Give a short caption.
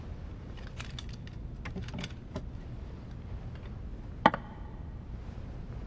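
Scattered light clinks and knocks of tableware, such as a soup bowl and utensils being handled and set down.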